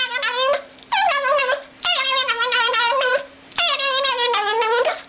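Small dog vocalizing in long, wavering, high-pitched cries, four in a row with short breaks between them, the pitch dropping at the end of each. A faint steady hum runs underneath.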